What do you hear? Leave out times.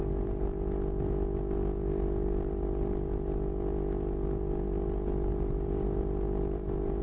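CFMoto 400NK's parallel-twin engine running steadily at cruising speed, heard from the rider's chest with wind buffeting the microphone.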